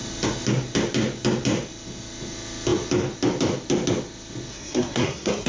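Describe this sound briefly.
Body hammer striking the steel front fender of a Porsche 911 against a dolly held behind the panel, in quick runs of sharp metallic taps with short pauses between them. This is hammer-and-dolly work straightening a dent that had earlier been pulled out through drilled holes.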